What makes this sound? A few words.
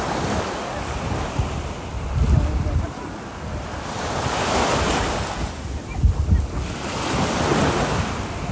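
ocean waves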